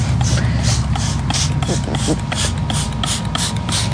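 Hand trigger spray bottle being pumped rapidly, each squeeze a short hiss of mist, about three a second.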